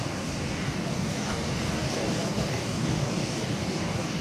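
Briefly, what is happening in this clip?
Steady, even rushing background noise on a beach, heaviest in the low range, with faint thin high tones above it.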